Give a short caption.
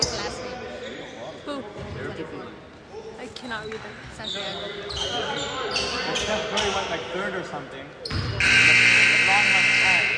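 Basketball bouncing on a hardwood gym floor among echoing players' voices.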